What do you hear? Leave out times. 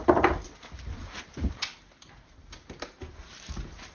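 Split firewood knocking and thudding as armloads are carried in by hand, with footsteps and a door.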